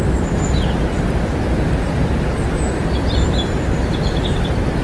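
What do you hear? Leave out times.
River water running steadily over a stony bed, a constant even rush. Small birds chirp over it in short, high calls scattered through the whole stretch.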